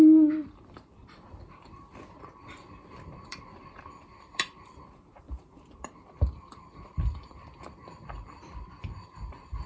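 A woman chewing a mouthful of cutlet stuffed with potato, cheese and herbs, with soft irregular wet clicks and smacks, opening with a short hummed 'mmm' of pleasure.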